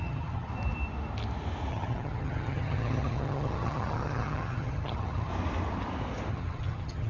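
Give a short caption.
Road traffic noise.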